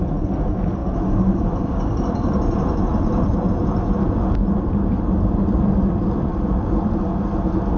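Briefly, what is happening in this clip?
Wind buffeting an action camera's microphone on a fixed-gear bike ridden at race speed, a steady low rumble.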